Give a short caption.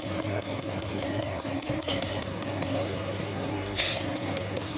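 Pulsed mold-repair laser welder firing on a metal part with hand-fed filler wire.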